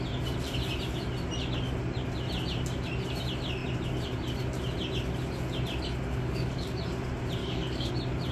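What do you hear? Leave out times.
Many young chicks peeping, a steady stream of short, high chirps overlapping one another, over a steady low hum.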